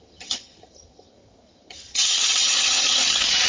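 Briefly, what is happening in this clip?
MIG welder laying a short bead on the golf-cart's steel chassis tubing, shielded with a half-argon, half-CO2 gas mix.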